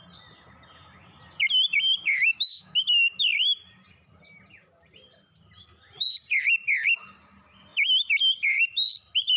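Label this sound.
magpie-robin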